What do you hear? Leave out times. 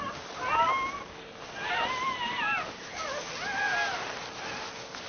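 Four-week-old red fox cubs whimpering.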